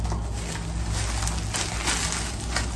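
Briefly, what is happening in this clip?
Plastic wrapping crinkling and rustling with small scattered crackles as glass tea saucers are unwrapped by hand.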